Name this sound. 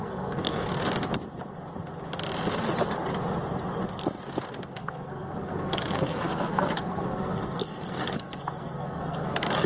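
boat engine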